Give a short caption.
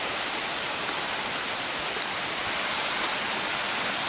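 Small waves washing up on a flat sandy beach.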